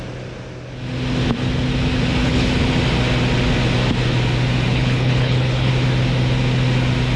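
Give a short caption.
Single-engine light aircraft's piston engine and propeller droning steadily in the climb, a strong low hum under a wash of wind and engine noise.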